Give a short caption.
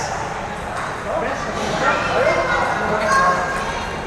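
Table tennis balls clicking off bats and tables in rallies, with other tables' clicks mixed in, over a steady hubbub of crowd chatter in a large hall. A few knocks stand out.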